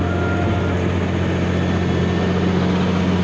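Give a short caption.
Massey Ferguson tractor's diesel engine running steadily under ploughing load.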